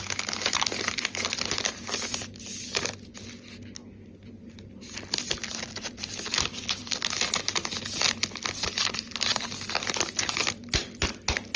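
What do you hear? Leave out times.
Crinkling and tearing of a dark chocolate bar's foil-lined paper wrapper as it is handled and torn open.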